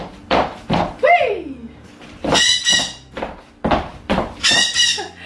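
High-heel footsteps on a hardwood floor: sharp heel clicks about two a second, broken by brief high-pitched sounds twice in the middle.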